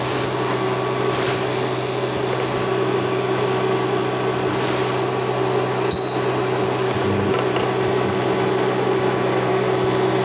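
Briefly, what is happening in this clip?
Steady electric hum with a faint whir from a portable hob heating an empty pan.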